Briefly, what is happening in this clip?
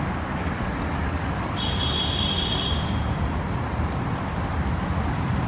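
Steady road and traffic noise inside a road tunnel, heard from the open back of a moving pickup truck.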